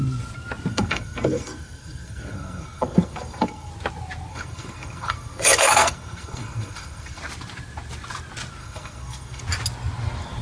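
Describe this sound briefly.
Hand tools clinking and clicking on engine parts as a wrench is worked onto the serpentine belt tensioner.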